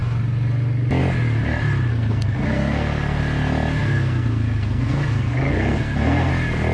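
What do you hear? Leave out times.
Polaris Magnum 325 ATV's single-cylinder four-stroke engine running while the quad is ridden, its pitch shifting up and down with the throttle.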